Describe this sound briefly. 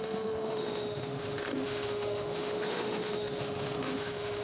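Bissell brushroll vacuum cleaner running steadily on a rug, its sound swelling and fading with each push-and-pull stroke.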